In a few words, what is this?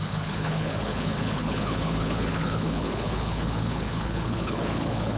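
vehicle engine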